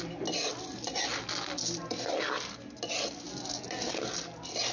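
Coffee beans being dry-roasted in a metal pan, stirred with a metal spatula: repeated irregular sweeps of the beans rattling and scraping across the pan, with the spatula grating on the metal.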